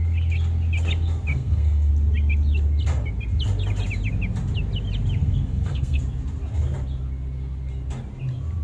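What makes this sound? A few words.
chicken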